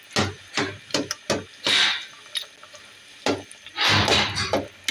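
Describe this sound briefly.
Slotted spoon stirring chopped bottle gourd in oil in a metal pot: irregular clinks and knocks against the pot, with a few longer scrapes.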